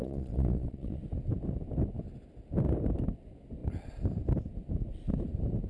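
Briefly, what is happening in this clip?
Wind buffeting the microphone while walking through snow.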